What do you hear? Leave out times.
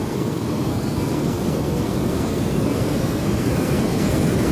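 Low Indian Ocean waves breaking and washing over a sandy shore.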